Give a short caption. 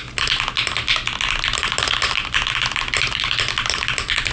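Typing on a Gamakay K66 mechanical keyboard with lubed Gateron Red switches, PE foam and a tape mod, fitted with cherry-profile PBT keycaps: a dense run of clacky keystrokes.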